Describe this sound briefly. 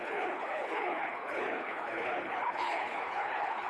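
Boxing crowd shouting and cheering: a steady, dense hubbub of many voices, with a few faint sharp knocks.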